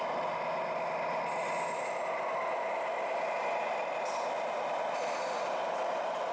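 Steady truck-engine hum from radio-controlled model semi trucks' sound units, playing through small onboard speakers, with a few short high hisses like air-brake releases.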